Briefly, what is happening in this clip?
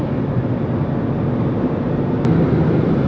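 U-2S turbofan jet engine spooling up for takeoff.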